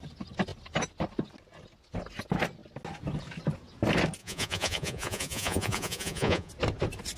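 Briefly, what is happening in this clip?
Hand-tool disassembly of a rusty lawn mower.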